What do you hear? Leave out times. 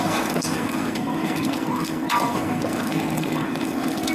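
A large metal ladle clinking and scraping in a big cooking pot as a curry is stirred.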